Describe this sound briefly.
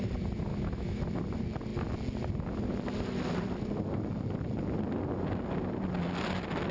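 Quadcopter's electric motors and propellers whirring steadily, heard from the camera on board. The pitch drifts up and down now and then as the motors change speed.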